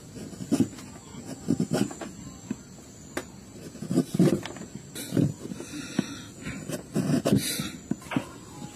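Gouge cutting out the hollow of a wooden bowl by hand: irregular short crunching cuts and knocks, the loudest near the end.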